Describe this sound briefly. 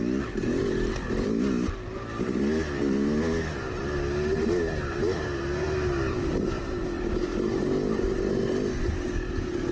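Yamaha YZ250X two-stroke dirt bike engine, heard close up from the bike itself, revving hard and easing off again and again as it rides a trail.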